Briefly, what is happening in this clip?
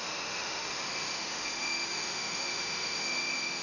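An aluminium badge is scrubbed by hand with an abrasive block, a scratchy rubbing.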